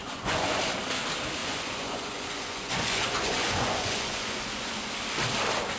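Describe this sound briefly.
Storm at sea: steady rushing of wind and water.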